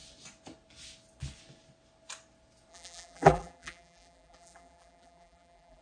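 Tarot cards being handled at a table: a few faint soft rustles and taps, then one louder dull thump about three seconds in, over a faint steady hum.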